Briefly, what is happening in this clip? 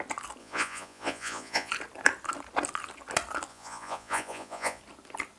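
Close-miked chewing and biting of grilled chicken hearts: dense, irregular mouth clicks.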